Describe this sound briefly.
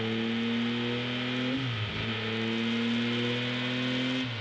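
Triumph Tiger 1200 Explorer's three-cylinder engine pulling on a dyno, its revs climbing steadily through three long pulls, each ending in a brief drop as the gear changes.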